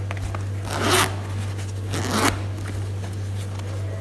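Zipper on a handmade fabric makeup bag being pulled open in two short strokes, about one and two seconds in.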